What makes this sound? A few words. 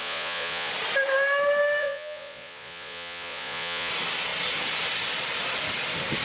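steam locomotive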